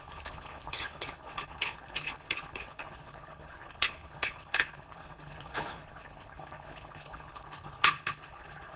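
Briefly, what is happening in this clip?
Chicken pochero bubbling at a simmer in a metal wok, while a metal ladle stirs it and clinks against the pan in a dozen or so sharp knocks spread through the stretch.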